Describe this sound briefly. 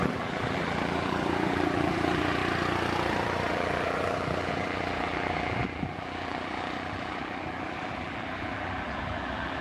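Distant jet engine noise from a Boeing 787-8 Dreamliner rolling along the runway after landing.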